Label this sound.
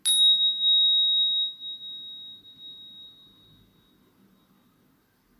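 bell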